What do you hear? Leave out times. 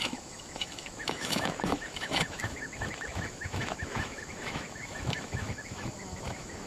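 Machete blade chopping and scraping into loose soil, with a few sharp strikes, and hands rustling through the dirt. Behind it, a steady high insect drone and chickens clucking.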